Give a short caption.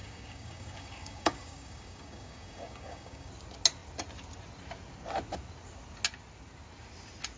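Small steel parts, a washer and the steering shaft hardware, clinking and tapping as they are handled and fitted by hand: a scattering of sharp metallic clicks.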